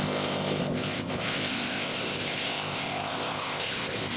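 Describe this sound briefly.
V8 engine of a 1985 Toyota Hilux pickup revved hard during a drift, the revs dropping and climbing again a few times, with the rear tyres spinning and squealing in a burnout.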